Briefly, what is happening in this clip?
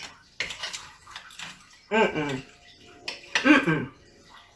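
Fork and knife clinking and scraping on a ceramic plate while eating.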